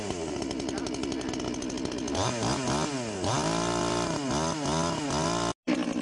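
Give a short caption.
Pinkway gas chainsaw's small two-stroke engine revving up and dropping back again and again in quick throttle blips. After a brief break it runs steadily at high revs.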